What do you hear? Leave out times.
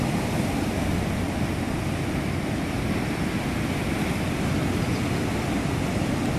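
Surf breaking and washing over a shore of dark boulders.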